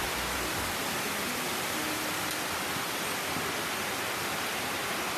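Small mountain-stream waterfall rushing over rocks, a steady even hiss of falling water. A single sharp click about halfway through.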